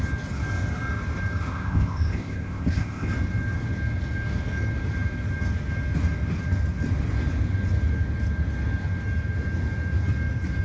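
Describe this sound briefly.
Double-stack container well cars of a long freight train rolling slowly past: a steady low rumble of wheels on the rails. Over it the level-crossing warning bell rings as a steady high tone.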